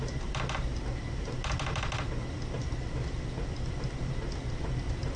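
Pen stylus clicking and tapping on a tablet screen during handwriting: a pair of clicks about half a second in, then a quick run of about five clicks about one and a half seconds in, over a low steady hum.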